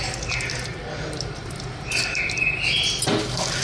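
A serving spoon clinks once against a rice platter about three seconds in. Under it runs a steady low hum and a few faint high chirps.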